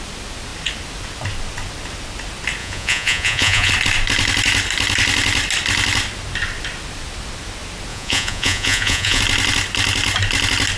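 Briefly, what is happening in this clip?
Paintball markers firing in rapid strings of sharp clicking shots, in two long bursts.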